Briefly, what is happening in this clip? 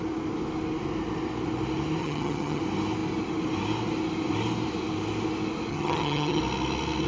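Diesel engine of a JCB 3DX backhoe loader running steadily while it works, with the engine of a loaded dump truck nearby.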